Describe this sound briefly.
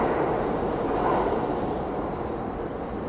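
R160B subway train with Siemens propulsion pulling out of the station. Its motors give a rising whine as it gets under way, with a few sharp clicks.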